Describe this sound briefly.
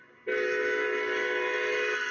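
Union Pacific freight locomotive's multi-chime air horn.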